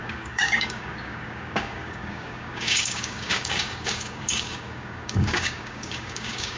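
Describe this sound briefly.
Kitchen utensils knocking and clinking against pots, pans and dishes.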